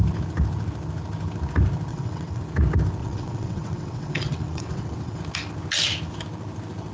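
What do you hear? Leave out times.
Handling noises of someone working at a computer: a few low thumps.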